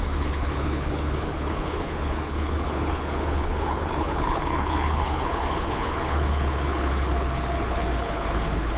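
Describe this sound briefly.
Road traffic heard from a moving bicycle: a steady low rumble with cars and heavier vehicles passing.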